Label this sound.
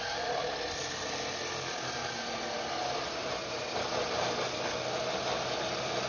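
chop saw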